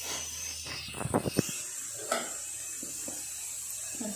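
A cluster of sharp clinks about a second in, then a single clink and a few lighter taps: a metal spoon knocking against a stainless steel mixing bowl while dry flour and spices are stirred. A faint steady hiss runs underneath.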